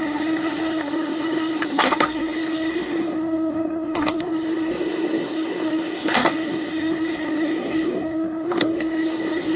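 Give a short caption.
Hot-air blower running with a steady hum and rush of air, heating a phone's glued-on screen. A few sharp knocks, about five, come from the phone and card being handled.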